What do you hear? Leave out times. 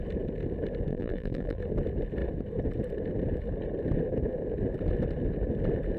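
Wind buffeting and road noise on a bicycle-mounted camera riding at speed.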